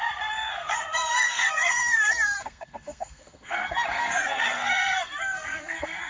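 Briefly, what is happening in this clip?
Gamefowl roosters crowing again and again, about half a dozen crows in turn, some longer and some overlapping.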